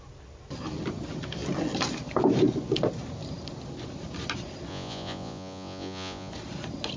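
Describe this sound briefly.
A black Labrador retriever panting while chewing a stick on a wooden deck, with sharp cracks of the stick.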